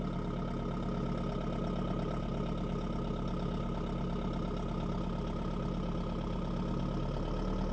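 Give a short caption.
Generator set engine running at its warm-up idle of about 1200 rpm.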